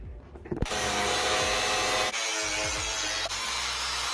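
Angle grinder with a cut-off wheel cutting through the truck cab's sheet-metal pillar. It starts about half a second in and runs loud and steady with a whine, dipping briefly twice.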